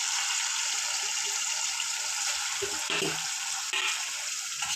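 Masala paste frying in oil in a steel pot, a steady sizzle: the paste has been cooked until the oil separates. In the second half come three sharp knocks, about a second apart.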